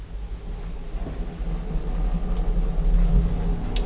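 Hydraulic elevator car setting off downward: a low rumble and hum from the hydraulic drive, growing steadily louder, with a brief click near the end.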